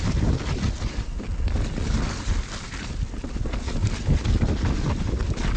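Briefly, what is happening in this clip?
Mountain bike ridden down a wet, muddy woodland trail: steady wind rush over the microphone, with the tyres rolling through mud and the bike rattling over roots in frequent short knocks and clicks.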